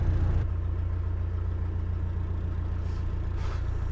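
Narrowboat's diesel engine running steadily at low revs, a low even drone.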